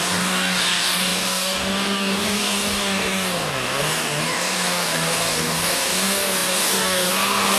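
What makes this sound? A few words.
tractor engine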